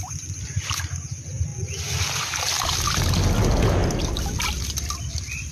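Water splashing and trickling as a ring-framed mesh fish trap is moved through shallow water. It swells about halfway through and fades again.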